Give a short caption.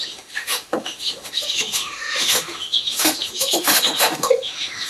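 Month-old kampung chicken chicks cheeping and clucking softly, with scattered sharp taps and scuffles on the wooden slat floor and a short flutter of wings.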